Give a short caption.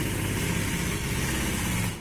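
Street noise.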